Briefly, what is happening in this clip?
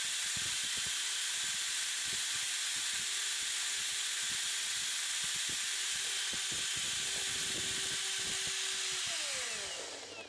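Milwaukee M12 Fuel 0960-20 cordless vacuum's brushless motor and fan running with the housing open. It spins up quickly and runs at a steady whine over a rush of air.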